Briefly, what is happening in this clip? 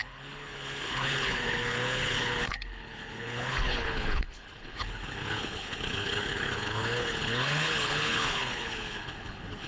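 1971 Ski-Doo TNT 640 snowmobile's two-stroke twin running under way, its pitch rising and falling with the throttle.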